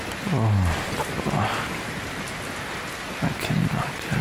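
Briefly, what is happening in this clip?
Steady rain ambience.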